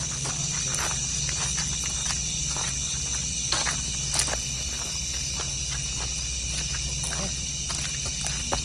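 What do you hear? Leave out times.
Crickets calling at night in a steady chorus, a continuous high trill at two pitches, with scattered clicks of footsteps close by and a low steady rumble beneath.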